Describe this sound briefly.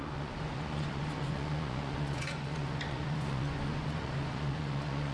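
A steady low mechanical hum over an even rush of air.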